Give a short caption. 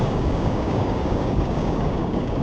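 Wind buffeting the microphone of a bicycle-mounted camera while riding a dirt road, mixed with the rumble of tyres on gravel.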